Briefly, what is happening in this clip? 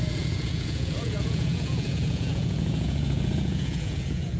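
Motorcycle and trike engines running at low speed in a crowd, with people's voices mixed in. A steady low rumble lasts throughout.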